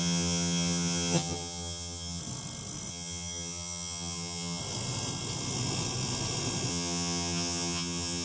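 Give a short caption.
Tabletop ultrasonic cleaner running with water in its tank: a steady hissing buzz carrying several steady high tones.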